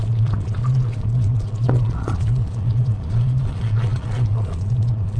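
Spatula stirring thick gravy around meatballs in a nonstick skillet: wet squishing with a few light scrapes. A steady low hum runs underneath.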